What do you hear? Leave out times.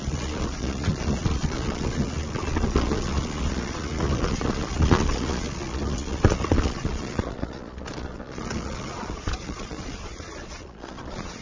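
Mountain bike descending a rooty dirt trail at speed: wind rushing over the camera microphone, with the bike rattling and knocking continually as its tyres hit roots.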